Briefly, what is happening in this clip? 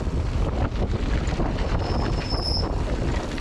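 Wind buffeting a GoPro action camera's microphone on a mountain bike descent, over the rolling and rattling of the bike on a dirt trail.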